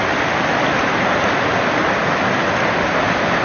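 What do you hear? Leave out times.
Fast-flowing beck in spate rushing over stones in its stone-walled channel.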